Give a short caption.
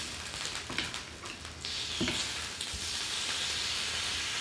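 Thin-sliced beef brisket sizzling on a grill pan over a portable gas stove, with tongs clicking against the pan now and then.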